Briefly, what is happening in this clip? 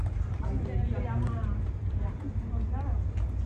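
Voices of people talking, faint and unintelligible, over a steady low rumble of wind on the microphone, with a few light knocks scattered through.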